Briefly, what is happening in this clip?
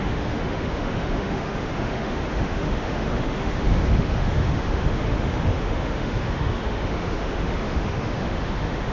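Sea surf breaking and washing up a flat sandy beach, heard as a steady rush of waves, with wind on the microphone.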